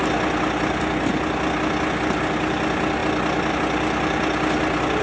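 Heavy truck engine idling steadily, a constant low hum.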